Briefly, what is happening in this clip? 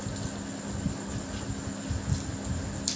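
Eating by hand: fingers squishing and mixing biryani rice on a plate, with soft irregular mouth and handling noises and a few faint clicks, over a steady low hum.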